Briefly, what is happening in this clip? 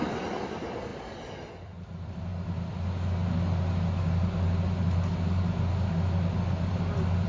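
MBTA commuter rail coaches rolling past a station platform.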